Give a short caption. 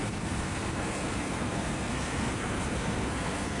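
Steady rumble of a large car ferry under way, with the rush of its churning wake water and a constant low hum. The sound shifts abruptly a couple of times.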